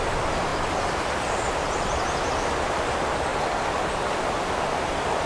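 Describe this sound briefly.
River water flowing in a steady rush.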